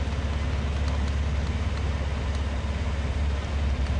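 A car engine idling, a steady low hum with a fast even pulse.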